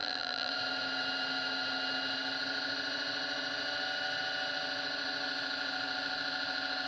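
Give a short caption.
Small electric motor running with a steady whine as it drives the RF-31 mill/drill table slowly along its X axis.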